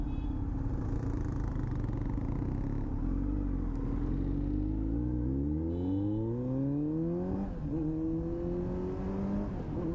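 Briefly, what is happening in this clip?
Kawasaki Z900's inline-four engine through an Arrow aftermarket exhaust, running under way.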